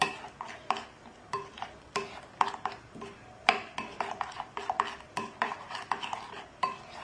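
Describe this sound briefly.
Metal spoon stirring a flour-and-water batter in a ceramic bowl, clinking against the bowl again and again.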